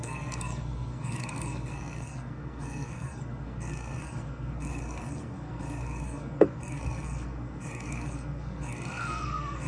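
Okka Rich Pro Turkish coffee machine running with a low steady hum, while a soft tone repeats about once a second. A single sharp click sounds about six and a half seconds in.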